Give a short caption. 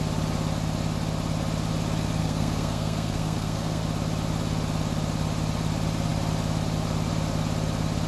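Antique circular sawmill's engine running steadily at a constant pace, with no cut under way.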